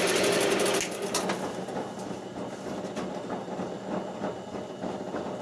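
Wood lathe running while a turning tool cuts the spinning wood blank, until a sharp click about half a second in. After that the cutting noise stops and a quieter machine hum continues, with scattered light clicks and taps.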